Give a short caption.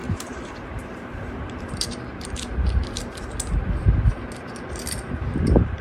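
A small zip-lock plastic bag being opened and handled, with the hard plastic fan-cable clips inside clicking and rattling against each other. There are many short clicks and a few dull bumps.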